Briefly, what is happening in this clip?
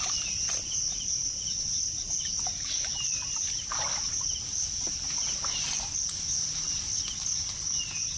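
A steady, high-pitched chorus of insects.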